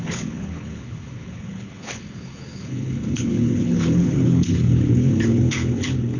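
A motor vehicle engine running out on the street, getting louder about two and a half seconds in, with sharp clicks and taps scattered through.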